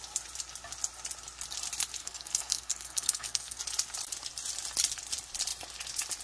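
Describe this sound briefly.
Daegu-style flat dumplings frying in oil in a nonstick pan, sizzling with many small pops.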